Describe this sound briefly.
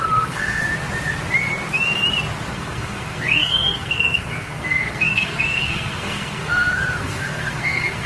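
Cockatiel whistling a tune from a laptop's speaker: repeated phrases of short whistled notes, many of them sweeping upward, over a faint steady hum.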